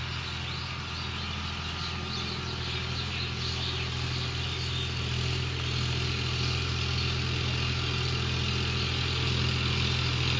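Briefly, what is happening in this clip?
Sonalika 50 HP tractor's diesel engine running steadily while working a tilled field, a low drone with a regular pulse.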